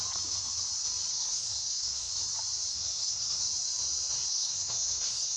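Steady high-pitched insect chorus, an unbroken shrill drone, with a few faint ticks scattered through it.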